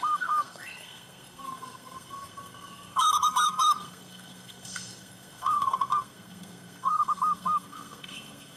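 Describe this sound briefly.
Zebra dove (perkutut) singing: phrases of rapid, repeated cooing notes, with single quieter notes between.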